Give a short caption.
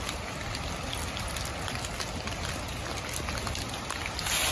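A dog rustling through a thick layer of fallen leaves: light scattered ticks and crackles while it sniffs.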